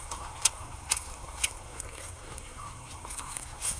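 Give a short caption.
Close-up chewing and crunching of food, mixed with clear plastic bags rustling and crinkling as hands pick food out of them. The sounds come in irregular clicks and short bursts.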